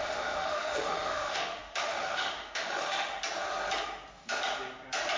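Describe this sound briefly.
Electric chain hoist motor and chain running as the hoist is worked from its push-button pendant to set a heavy equatorial mount on its pier.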